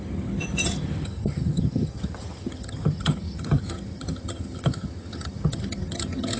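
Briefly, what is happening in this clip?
Light metallic clicks and clinks of a hex key and steel bolts against a chainsaw's aluminium cylinder and crankcase as the cylinder is fitted and bolted down, scattered and irregular.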